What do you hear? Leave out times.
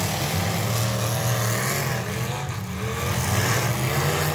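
V8 demolition derby cars' engines running hard on a dirt track, their pitch rising and falling again and again as they rev and back off.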